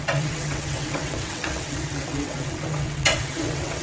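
Eggs in tomato sauce sizzling in a frying pan while being stirred, with a few sharp taps of the utensil against the pan, the loudest a little after three seconds in.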